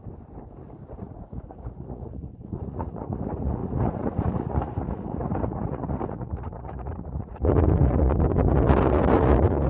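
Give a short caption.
Wind buffeting the microphone in gusts.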